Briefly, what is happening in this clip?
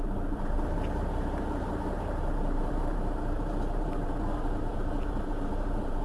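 Mercedes-Benz Citaro city bus's rear-mounted diesel engine idling steadily, heard from just behind the bus, with a few faint clicks.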